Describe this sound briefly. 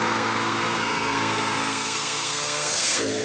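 Two drag-race cars, a turbocharged LSX-engined first-gen Camaro and a ProCharger-supercharged fifth-gen car, launching and accelerating hard, their V8s climbing in pitch through the pass. The sound is heard in three cuts.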